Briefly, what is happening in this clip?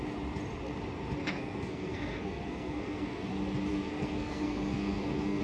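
Electric train running with a steady hum over rumbling noise.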